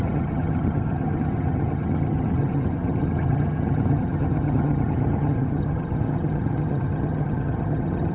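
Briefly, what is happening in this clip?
Mercedes-Benz Citaro city bus with its OM906hLA six-cylinder diesel and ZF automatic gearbox, heard from on board while running.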